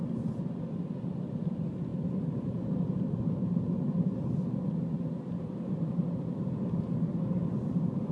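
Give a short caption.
Car driving at steady speed: continuous road and engine rumble.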